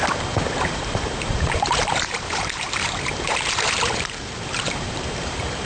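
Water splashing and trickling at the shoreline, with scattered small clicks and knocks that come thickest in the middle of the stretch.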